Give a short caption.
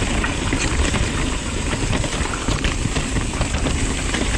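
Nukeproof Dissent 290 RS downhill mountain bike descending a rough dirt trail at speed: a steady rush of tyres on dirt and wind at the camera microphone, with frequent rattling and clattering of the bike over rocks and roots.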